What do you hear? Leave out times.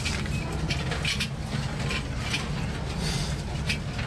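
Military vehicle's engine running under way, heard from inside the troop compartment, its note shifting a few times as it changes speed. Constant rattling and knocking of the vehicle body and gear over the rough road.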